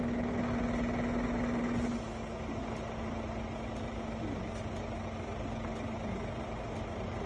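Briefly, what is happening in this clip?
Diesel engines of 8x4 tipper trucks running close by as the trucks move at low speed.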